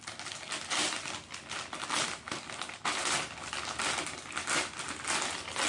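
Grey plastic poly mailer bag being torn open and crinkled by hand: irregular sharp rips and rustles, the loudest about half a second in.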